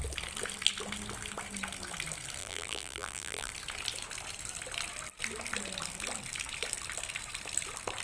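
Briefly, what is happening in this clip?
A steady stream of rainwater pouring into a plastic tub of water, splashing continuously.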